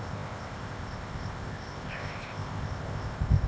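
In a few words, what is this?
chirp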